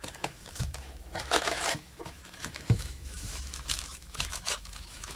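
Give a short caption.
Trading-card hobby box being torn open and its foil card packs crinkling and rustling as they are handled and lifted out, with a few soft knocks of the cardboard box.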